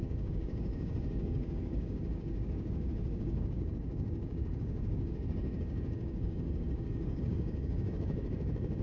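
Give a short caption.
Helicopter main rotor and engine heard from on board, a loud, steady rumble as it climbs away low over the fields after take-off.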